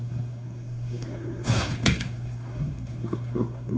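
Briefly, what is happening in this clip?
Kittens playing around cardboard boxes on a wooden floor.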